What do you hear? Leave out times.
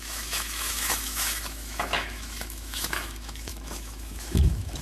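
Packaging being torn open and rustled while miniatures are unwrapped.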